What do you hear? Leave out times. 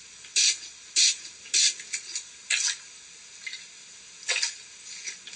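Hand-made ASMR trigger sounds from a spa role-play.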